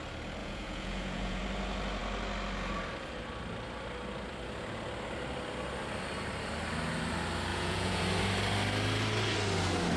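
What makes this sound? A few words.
train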